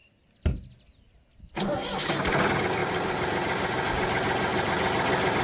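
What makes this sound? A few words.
tractor engine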